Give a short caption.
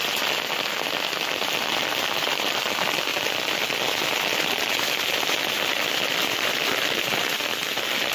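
Steady rain falling on wet paving and terracotta clay pots, pattering into the water standing in them.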